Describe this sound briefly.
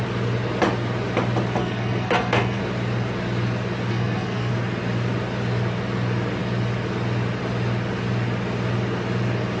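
Refrigeration unit of a rolled-ice-cream cold plate humming, a low drone that pulses evenly.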